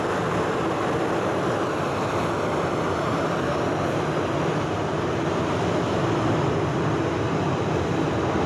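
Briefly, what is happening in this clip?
Jet aircraft engines running loudly with a continuous roar and a thin high whine.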